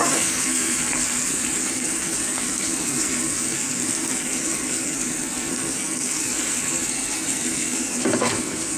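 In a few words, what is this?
frying food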